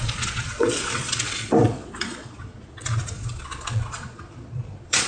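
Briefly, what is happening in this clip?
Semolina pancake batter cooking on a hot oiled pan.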